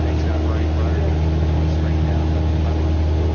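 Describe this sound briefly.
Light airplane's piston engine running at high power, a loud, steady drone heard inside the cabin.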